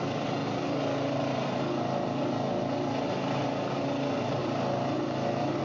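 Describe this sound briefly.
Amplified calculators pushed into spinning electric fans, giving a loud, steady, grinding mechanical noise drone with many held tones.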